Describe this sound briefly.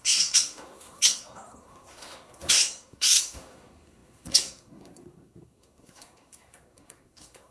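Frightened budgies in their cage.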